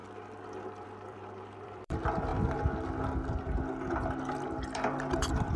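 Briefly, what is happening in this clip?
Electric meat grinder running with a steady motor hum as it minces chunks of boneless chicken.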